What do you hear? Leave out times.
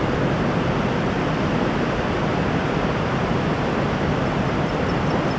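Steady rush of a flooded river running over rock, with faint short high chirps now and then.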